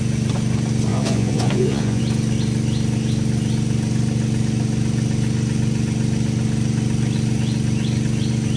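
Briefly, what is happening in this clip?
A motor hums steadily at one even pitch.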